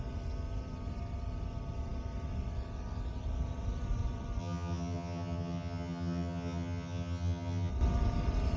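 Skydio 2 quadcopter drone hovering close overhead: a steady propeller hum made of several held tones over a low rumble, a little louder near the end.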